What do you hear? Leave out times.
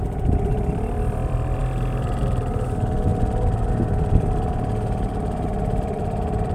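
A boat engine running steadily: a low drone with a couple of held tones that drift slightly in pitch.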